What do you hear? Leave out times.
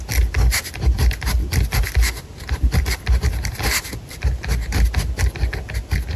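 Pen tip scratching across paper while Chinese characters are handwritten: a steady run of quick, short, irregular strokes and ticks with soft low taps of the pen on the page.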